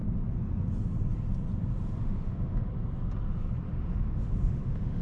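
Steady low road and tyre rumble heard inside the cabin of a Tesla Model S Plaid electric car driving along, with no engine note.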